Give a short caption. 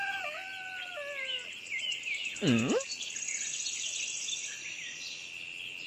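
Rural birdsong ambience: many short bird chirps over a steady high insect-like drone.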